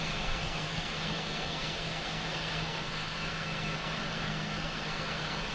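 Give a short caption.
Makita DRC300 robotic vacuum cleaner running as it drives over a dusty concrete floor: a steady motor hum with a low drone under an even fan hiss.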